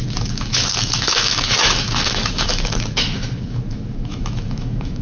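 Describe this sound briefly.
Foil wrappers of hockey card packs crinkling and tearing in three loud bursts, with light clicks of cards being flicked and sorted in between.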